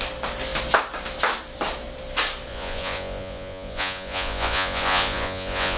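Irregular clicks and rustles of utensils being handled while a piping tip is picked out, over a steady faint hum.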